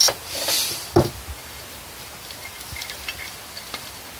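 A few faint, small metallic clicks of valve plungers and springs being handled against a metal automatic-transmission valve body; the sharpest click comes about a second in, with lighter ticks later.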